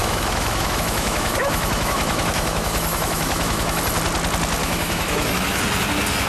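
Helicopter rotor beating in a rapid, steady chop, with a rushing noise over it.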